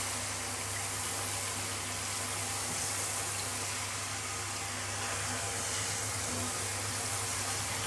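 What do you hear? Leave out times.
Water spraying steadily from a handheld pet-bath shower head onto a tiled floor.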